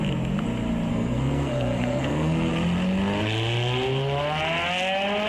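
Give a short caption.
Sports car engines accelerating hard.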